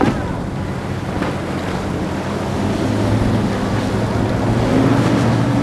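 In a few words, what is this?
outboard engine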